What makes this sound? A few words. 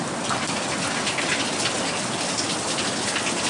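rain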